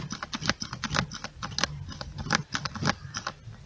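Small hand pump on a bottle of gear oil being worked quickly, giving a run of irregular clicks several times a second, as it pushes oil up a hose into an outboard's lower gearcase. The pump is not pumping properly.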